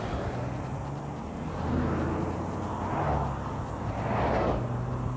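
Road traffic: cars passing one after another, each swelling and fading as a tyre-and-engine whoosh, the loudest about four seconds in. A steady low engine hum sits underneath.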